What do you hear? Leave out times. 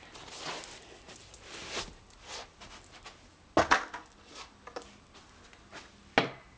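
Handling noise of someone getting dressed and picking things up: soft rustling and scattered clicks.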